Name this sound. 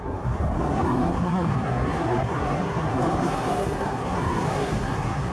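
diesel train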